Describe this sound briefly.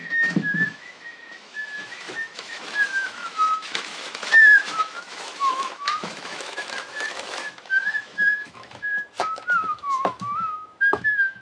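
A person whistling a wandering tune of held notes and slides, under scattered knocks and clicks of objects being handled and a stretch of paper rustling.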